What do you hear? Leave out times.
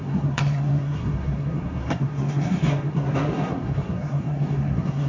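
A steady mechanical hum under the faint hiss of a paratha frying in butter in a non-stick pan.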